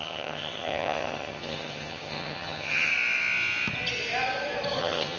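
Murmuring voices echoing in a gymnasium during a basketball game, with a few knocks. A loud, steady, high-pitched tone sounds for about a second and a half just past the middle.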